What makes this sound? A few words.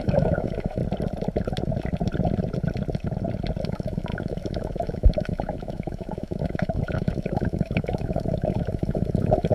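water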